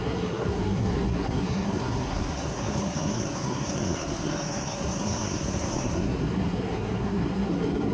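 E7 series Shinkansen train at a station platform: a steady rumble and hum with a steady low tone that breaks off now and then, and a brief rising tone near the end.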